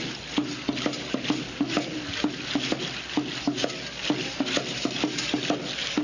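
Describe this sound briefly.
Aztec dance drumming.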